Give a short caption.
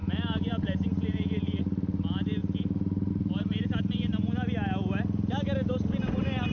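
Royal Enfield motorcycle engine running steadily at low speed, with people's voices over it.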